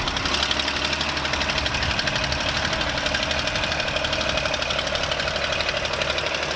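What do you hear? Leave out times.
Allis-Chalmers D19 tractor's engine running steadily.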